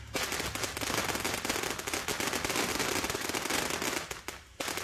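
Ground fountain firework spraying sparks with a dense, rapid crackle of popping stars. The crackling starts just after the opening, drops away for about half a second a little past four seconds in, then picks up again.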